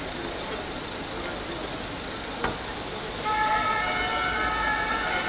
Bd Félix Faure, Saint-Denis, France - Corner of Bld Félix Faure & R. Gabriel Péri
This recording is one of a series of recording mapping the changing soundscape of Saint-Denis (Recorded with the internal microphones of a Tascam DR-40).